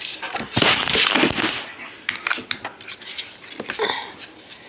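Kinder egg foil wrapper crinkling for about a second, then scattered small clicks and ticks of plastic toy-capsule pieces being handled.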